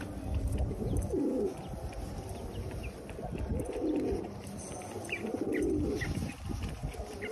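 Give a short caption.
Domestic pigeons cooing.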